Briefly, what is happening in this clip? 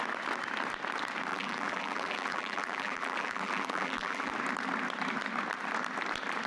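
Large crowd applauding steadily, with many individual sharp claps standing out close by.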